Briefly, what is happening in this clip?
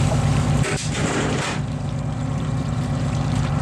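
Steady mechanical drone of a boat's engine and pot-hauling gear running while a line of spot prawn pots is pulled up from the water.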